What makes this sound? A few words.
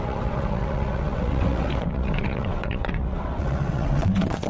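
car tyre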